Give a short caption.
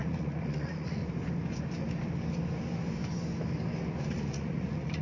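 Inside a moving diesel passenger train carriage: a steady running rumble and drone of the train on the rails, with a few light clicks scattered through.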